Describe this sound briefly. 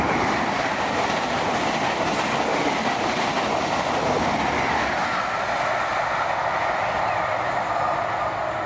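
A Class 59 diesel freight locomotive, a two-stroke EMD V16, roars through at speed, its engine note strongest as it draws level. A long train of box wagons follows, running loudly past.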